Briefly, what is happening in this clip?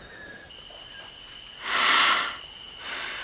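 Lion grunting in a rapid run of deep pulses.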